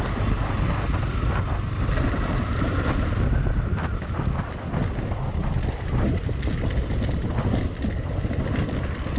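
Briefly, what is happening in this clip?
Motorcycle engine running as the bike rides over a loose gravel dirt track, with the tyres crunching on stones and wind buffeting the microphone.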